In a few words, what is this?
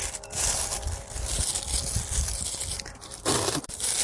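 plastic bag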